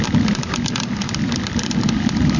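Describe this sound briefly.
Wood fire crackling in the firebox of a small homemade stainless-steel wood stove, a dense run of sharp snaps.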